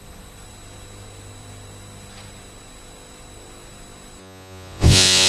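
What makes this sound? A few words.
backing track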